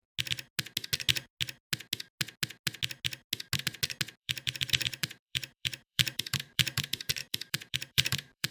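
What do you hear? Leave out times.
Computer keyboard being typed on in quick, irregular runs of key clicks, broken now and then by short pauses.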